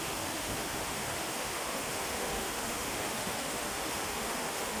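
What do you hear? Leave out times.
Steady rushing of water from the cave's underground river, an even hiss with no breaks.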